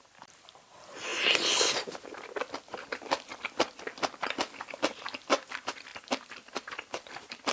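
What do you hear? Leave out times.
Close-miked chewing of a mouthful of kimchi cream fried rice with the mouth closed: a steady stream of small wet mouth clicks and smacks.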